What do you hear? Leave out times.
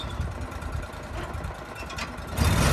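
Portable band sawmill's engine idling.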